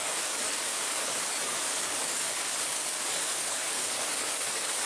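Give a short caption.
Water rushing between boulders in a rocky stream, a steady rush that slowly grows louder.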